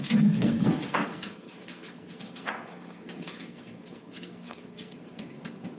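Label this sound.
dog claws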